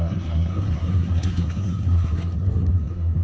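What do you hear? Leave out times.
Car running along a road, heard from inside the cabin: a steady low engine drone with tyre and road rumble.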